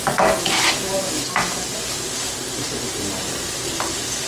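Chopped vegetables sizzling faintly in oil in a frying pan, with one sharp knock of kitchenware against the pan about half a second in and a few lighter clicks after it.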